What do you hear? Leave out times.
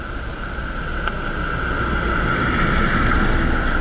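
A car approaching from behind on a gravel road.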